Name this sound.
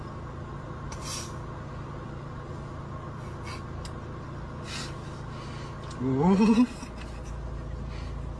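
car interior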